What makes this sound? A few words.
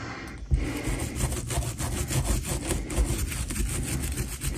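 scrubbing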